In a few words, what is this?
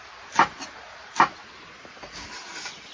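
chopping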